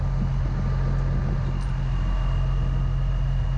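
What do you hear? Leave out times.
Diesel engine of a Century 5130 heavy wrecker running steadily.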